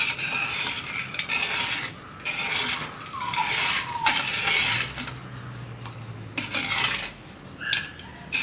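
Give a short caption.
A spoon scraping and stirring in a nonstick pan in repeated, uneven strokes, working undissolved sugar through coconut water to dissolve it.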